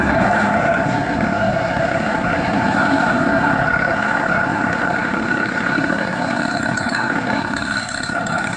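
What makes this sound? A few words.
excavator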